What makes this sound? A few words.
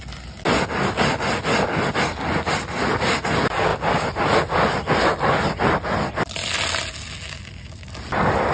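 scrubbing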